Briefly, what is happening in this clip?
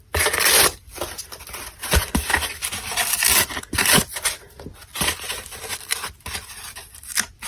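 Paper facing being peeled and torn by hand off a piece of corrugated cardboard, in a series of short, irregular rips with quieter scraping between them.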